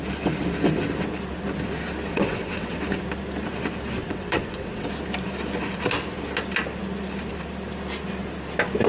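Scattered sharp metallic clicks and knocks from hand tools working the radiator's top mounting bolts and bracket, about eight in all, the loudest a quick cluster near the end, over a steady low hum.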